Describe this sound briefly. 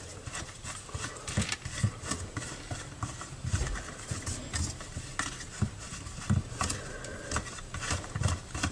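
Irregular small clicks and taps of a 4 mm hex key turning out the bolts of a chainsaw's plastic top cover, with light handling knocks against the plastic housing.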